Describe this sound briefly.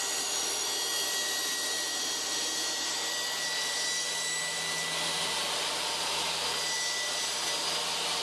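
DeWALT table saw with a 24-tooth ATB blade running steadily while cutting a wooden tenon in a tenon jig.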